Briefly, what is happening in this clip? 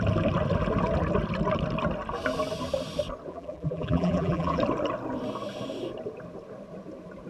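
Scuba diver breathing through a regulator underwater.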